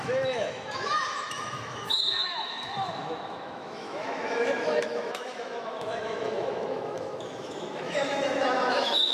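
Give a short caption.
A handball bouncing repeatedly on a wooden sports-hall floor as players dribble and pass. Voices of players and spectators run throughout, echoing in the large hall.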